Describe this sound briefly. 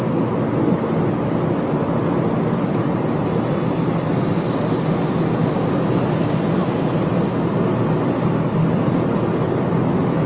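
Steady road noise of a car driving at expressway speed, heard from inside the cabin: tyre and engine drone with a low steady hum.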